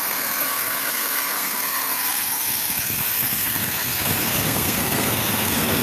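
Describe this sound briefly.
Everlast Power Plasma 82i plasma torch cutting half-inch steel plate: a loud, steady hissing arc.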